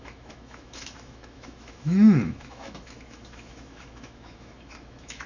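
Eating sounds: soft chewing and light clicks of a wooden spoon and chopsticks against the dishes. About two seconds in comes a short voiced 'mm' that rises and then falls in pitch.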